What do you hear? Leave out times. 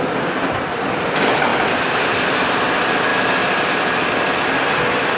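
Heavy tracked excavator diesel engines running while the CAT 374F works its hydraulic boom and bucket.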